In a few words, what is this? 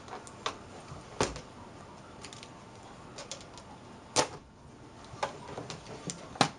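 LCD panel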